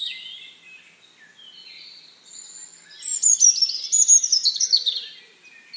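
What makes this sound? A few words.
bird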